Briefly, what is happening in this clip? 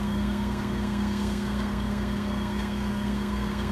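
Steady low electrical or mechanical hum of room tone, unchanging throughout, with a few faint soft ticks.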